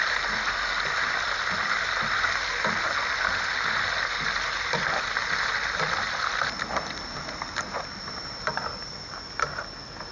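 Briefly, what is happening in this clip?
Boiled quail eggs sizzling and crackling as they fry in hot oil.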